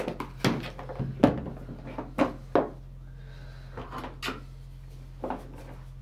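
Hard plastic tool case being opened and handled as a power tool is lifted out: a series of sharp plastic clicks and knocks, busiest in the first three seconds, then a few scattered knocks.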